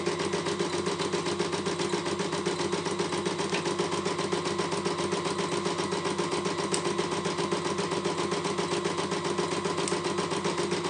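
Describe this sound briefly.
CNY E900 computerized embroidery machine stitching a design: a fast, even needle rhythm over a steady motor hum.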